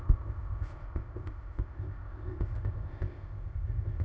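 Pen writing on paper, with the quick irregular scratches and taps of handwriting over a steady low hum.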